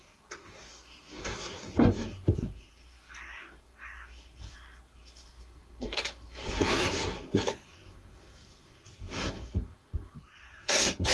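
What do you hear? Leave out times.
Softwood timbers knocked, slid and set down on a workbench, with scattered irregular knocks and rubbing.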